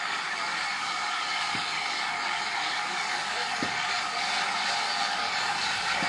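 GWR 5101 class Large Prairie 2-6-2 tank locomotive No. 4160 giving off a steady hiss of steam, growing slowly louder, with a few faint knocks about every two seconds.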